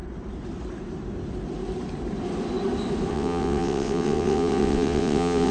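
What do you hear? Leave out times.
A train passing.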